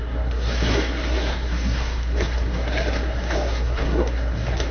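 Cardboard case flaps being handled and pulled open: faint rustling of cardboard over a steady low hum, with a louder scrape or rustle near the end.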